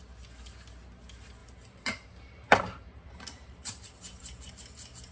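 Two sharp knocks, then a pepper mill being twisted, a rapid run of small ratcheting clicks starting about three and a half seconds in.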